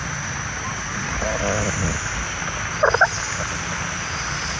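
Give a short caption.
A steady, high-pitched chorus of calling insects and frogs, pulsing in patches, with a few sharp clicks.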